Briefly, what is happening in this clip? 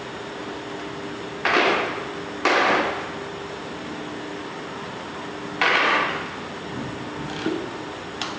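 Steady hum of a hydraulic air-suspension crimping machine.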